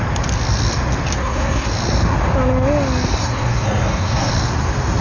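Steady high-pitched chorus of insects, like crickets, buzzing without a break.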